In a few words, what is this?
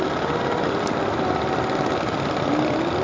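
boat engine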